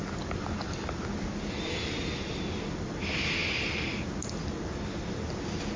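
Steady low microphone hum with a few faint taps near the start and one nasal breath lasting about a second a little past the middle.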